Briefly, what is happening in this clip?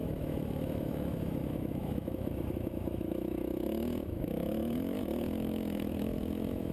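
Dirt bike engine heard from on board while riding a dirt trail, revving up and dropping back again and again as it shifts and rolls off, with bursts of rattling over rough ground.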